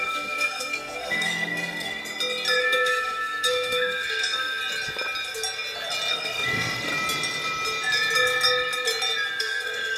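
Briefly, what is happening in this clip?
Cowbells on a grazing herd of cows clanking and ringing continuously, many bells of different pitches overlapping.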